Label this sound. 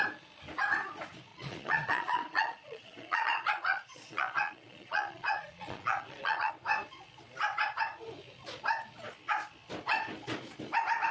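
dog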